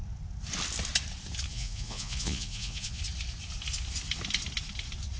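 Quick, irregular clicking and crackling from a small ice-fishing spinning reel and line being handled and reeled in, starting about a second in, over a low steady rumble.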